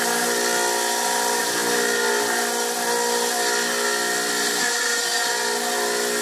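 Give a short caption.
Router with a 1/4-inch cutter running at a steady whine while milling aluminum plate.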